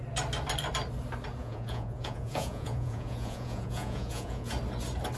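Scattered light clicks and rubbing from hands and a tool working on the brass pipe fittings of a backflow preventer assembly, over a low steady hum.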